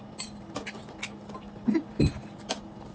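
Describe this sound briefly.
A metal spoon clinking and scraping against a plate during eating, in many short sharp taps.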